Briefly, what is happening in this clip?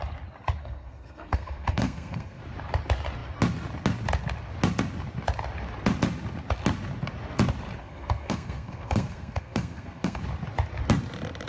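Aerial firework shells bursting in rapid succession.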